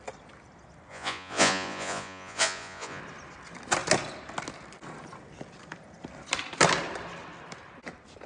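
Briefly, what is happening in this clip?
Skateboards on paving stones during flatground tricks: sharp tail pops and wooden board clacks and landings, several times over, with wheels rolling across the pavers between them.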